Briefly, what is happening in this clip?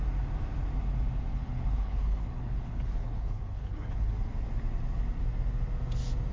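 Inside the cab of a 2023 Ford Super Duty pickup on the move: a steady low rumble of engine and tyre noise.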